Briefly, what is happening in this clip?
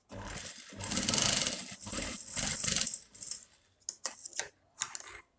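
Industrial lockstitch sewing machine stitching down pleats in cloth.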